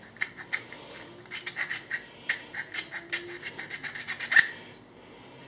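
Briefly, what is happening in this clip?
A small precision file on a multi-tool rasping back and forth on a small part, filing it down to fit.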